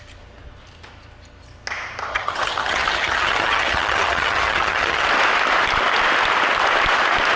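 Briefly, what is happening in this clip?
Crowd applauding.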